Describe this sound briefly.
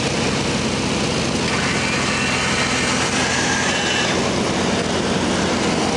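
Cabin noise of a Britten-Norman BN-2 Islander in flight: its twin piston engines and propellers drone steadily with a beating note that shifts slightly in pitch a few times.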